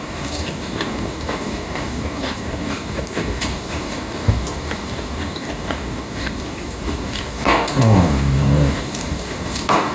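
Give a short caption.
A baby chewing and gnawing on a fried chicken wing bone: faint, scattered small clicks and mouth sounds. A short voice sound.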